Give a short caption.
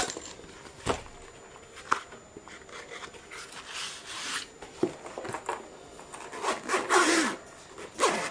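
Zipper of a molded pencil case being pulled open and shut in several short runs, with handling rustles and light taps on the case between them.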